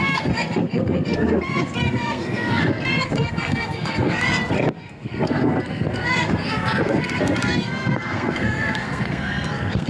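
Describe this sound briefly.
Many high-pitched voices calling out and cheering over each other at a girls' fastpitch softball game, with no single voice clear.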